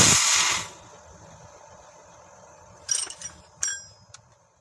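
A short, sudden discharge of compressed air from a HOWO truck's double (spring) brake chamber as the brake is released, lasting under a second; this discharge is what is being checked for the fault. A few faint metallic clinks follow about three and four seconds in.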